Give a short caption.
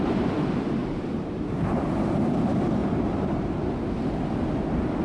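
Wind buffeting the microphone over the wash of the open sea, a steady rushing noise that swells in gusts and eases off.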